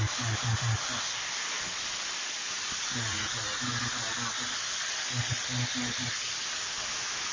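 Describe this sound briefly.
Electric angle grinder with a sanding disc running over a welded aluminum seam, dressing down the weld bead: a steady high hiss with the motor's hum rising and falling as it bears on the metal.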